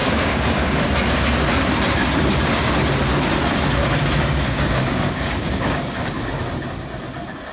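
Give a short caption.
Electric streetcars running past on their rails, a low rumble with the clack of wheels over the track.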